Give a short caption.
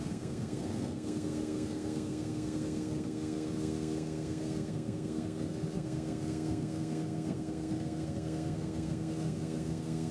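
A small motorboat's engine running at steady cruising speed, one even drone.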